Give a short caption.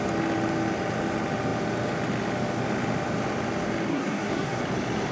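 John Deere compact tractor's diesel engine running steadily.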